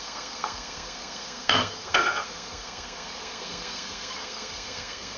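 Vegetables sizzling and being stir-fried in a stainless steel wok on an induction hob as onions go in and are stirred with a spatula. Two short loud clatters of the spatula against the wok come about one and a half seconds in.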